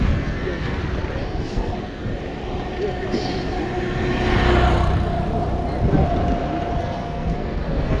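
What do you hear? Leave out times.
Roadside street noise.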